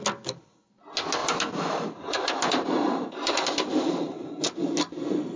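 Small neodymium magnet balls clicking and rattling against each other and on the tabletop as hands lay and press rows of them into place. A few clicks, a brief pause, then rapid clusters of sharp clicks over a soft rustle.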